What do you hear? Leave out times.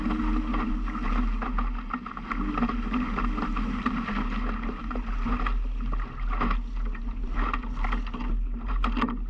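Water rushing and splashing against the hull of a Laser sailing dinghy driven hard in strong wind, mixed with steady wind noise on the microphone.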